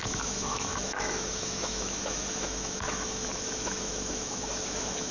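Table sounds of eating: a few sharp clicks and taps of a spoon and fingers picking food off a wooden serving board and dishes, the loudest about a second in, over a steady faint high hiss.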